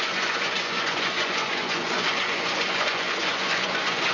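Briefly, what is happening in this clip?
TY215 drum wood chipper running under load: a loud, steady machine drone with a dense crackle of branches and stalks being chipped by the drum.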